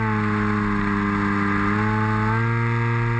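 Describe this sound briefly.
Electric motor and propeller of a small foam RC plane whining steadily in flight.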